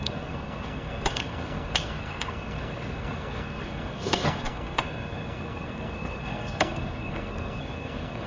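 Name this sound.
tongs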